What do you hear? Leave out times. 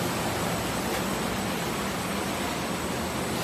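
Profile sanding machine running, its rotating sanding heads and abrasive-strip brush wheels spinning, a steady rushing noise over a low motor hum.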